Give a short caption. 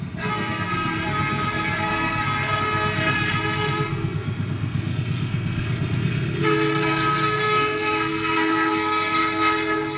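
KAI CC 201 diesel-electric locomotive sounding its multi-note air horn as it approaches.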